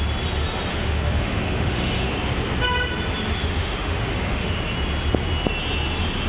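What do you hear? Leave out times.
Busy road traffic: a steady rumble of passing engines.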